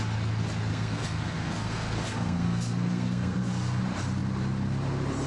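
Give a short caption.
Fiat ALn 668 diesel railcar under way, heard from an open window: its diesel engines run with the pitch stepping up and down, over the noise of the wheels on the rails.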